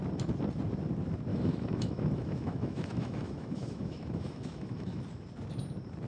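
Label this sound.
rifle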